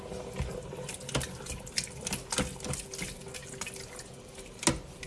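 A spoon stirring thick, chunky chili in a stainless steel pot: irregular wet squelches with soft knocks and scrapes against the pot.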